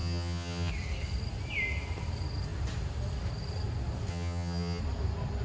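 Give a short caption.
Forest ambience.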